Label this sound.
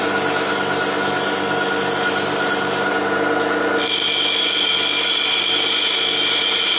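bench grinder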